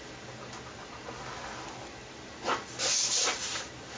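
Plastic-handled embossing stylus drawn along a groove of a craft scoring board, pressing a score line into cardstock: a brief scratchy scrape about two and a half seconds in, then a longer, louder scrape just after.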